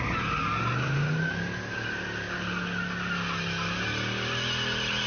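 A car engine revving up over the first second or so and then held at steady high revs while the tyres squeal: a drag-strip burnout.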